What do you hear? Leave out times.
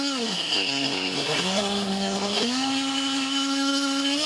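Webra 61 two-stroke glow engine on a tuned pipe, driving a RamTec ducted fan with a cut-down RK40 rotor, running hard on a test stand.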